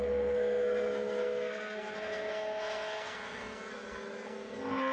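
Electric motor and hydraulic pump of a vertical PET bottle baler running with a steady hum and whine. The pitch of the hum changes about two seconds in and again near the end.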